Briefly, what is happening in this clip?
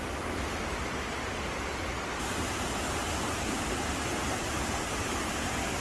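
Steady rush of Niagara Falls plunging just below, with a deep rumble.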